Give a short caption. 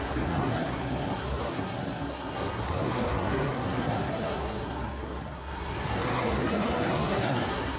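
Small sea waves breaking and washing up a sandy beach.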